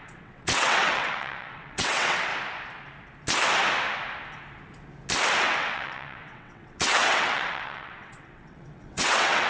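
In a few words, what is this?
rifle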